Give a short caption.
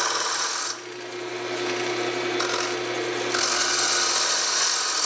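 Lathe motor humming steadily while a cutting tool scrapes and shaves the face of a spinning wooden horn blank. The cutting noise breaks off briefly several times as the tool comes off the wood.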